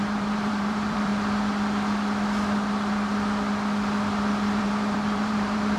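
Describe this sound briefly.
A motor running at a constant speed, a steady, unchanging drone with a strong low hum.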